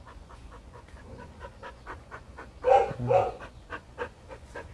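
Bắc Hà (Hmong) dog panting with its mouth open, quick even breaths several times a second, with a louder short burst about three seconds in.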